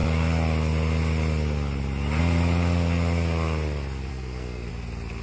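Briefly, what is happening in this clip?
Vittorazi Moster 185 single-cylinder two-stroke paramotor engine and propeller being warmed up on the ground.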